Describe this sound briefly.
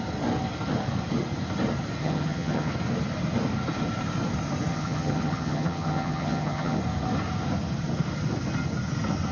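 Southern Railway S15 class 4-6-0 steam locomotive No. 847 pulling away with its train.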